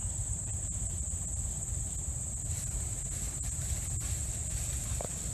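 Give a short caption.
Field insects chirring in a grass pasture: a faint, steady high-pitched drone over a low rumble.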